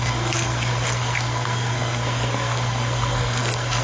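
Ring-tailed lemur biting and chewing food: a scatter of small, crisp crunches at irregular intervals, over a steady low hum.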